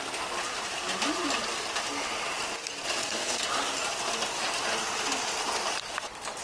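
Heavy rain and hail falling steadily, a constant hiss with scattered sharp ticks of hailstones striking. One brief low cooing note sounds about a second in.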